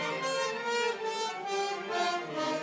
Viana do Castelo, Portugal - Orchestra
Orchestra in Viana Do Castello, Portugal, iPhone 5S
20 August 2016